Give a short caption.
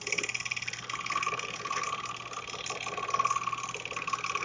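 Drill press running with its bit cutting a slot into a wooden airgun stock.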